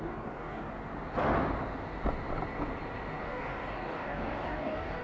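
Motor-driven target carrier of a shooting range running along its rails to bring the target back to the firing point: a steady mechanical rumble with a faint whine that rises slightly in the second half. There is a knock about a second in.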